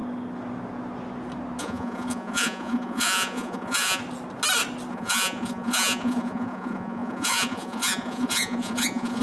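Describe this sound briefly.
Torx T30 hand tool undoing the screws that hold the throttle body to the inlet manifold, clicking in two runs of quick, evenly spaced strokes.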